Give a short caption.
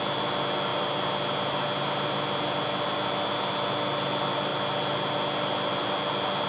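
Beko front-loading washing machine spinning its drum at speed: a steady drone with a high-pitched motor whine.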